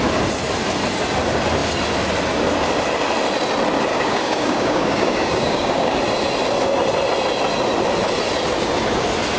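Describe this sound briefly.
Freight cars of a long train rolling past close by: boxcars, tank cars and covered hoppers. The wheels give a steady rumble and clickety-clack over the rails.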